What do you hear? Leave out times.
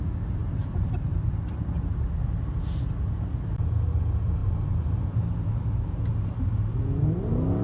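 Steady road and wind rumble from inside a car at motorway speed.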